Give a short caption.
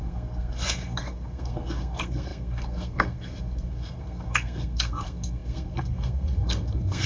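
Close-miked chewing of fresh fruit and bites into watermelon slices: many short, wet crunches and mouth clicks at irregular intervals, over a steady low hum.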